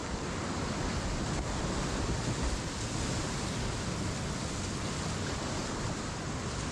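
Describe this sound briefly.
Steady, loud rush of class 5 whitewater rapids, heard from inside a kayak running them.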